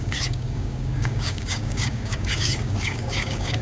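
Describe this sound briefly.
Spoon stirring foamy soap slime mixture in a bowl: quick, irregular scrapes and squishes against the bowl, over a steady low hum.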